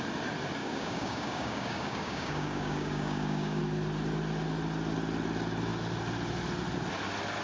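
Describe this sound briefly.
Heavy diesel lorries driving round a roundabout one after another, a loud steady engine and road noise. The sound changes abruptly a few times as one truck gives way to the next.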